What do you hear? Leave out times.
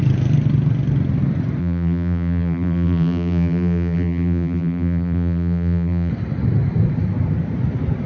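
Road traffic.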